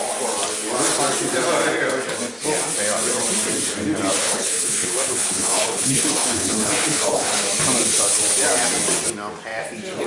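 Hand wet-sanding of a day-old glass fiber reinforced concrete (GFRC) surface with wet-dry sandpaper: a steady rubbing hiss that is strongest near the end and stops just before it, under people talking.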